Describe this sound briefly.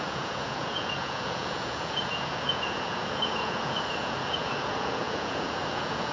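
A steady outdoor rushing rumble.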